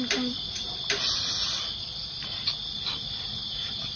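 Steady, high-pitched chirring of an insect chorus, with a few faint clicks and a short rustle about a second in.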